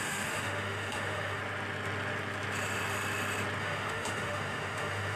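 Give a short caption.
Belt-driven wood lathe running with a steady hum while a hand-held chisel cuts a spinning teak chess piece.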